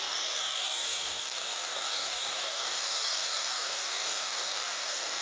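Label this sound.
miter saw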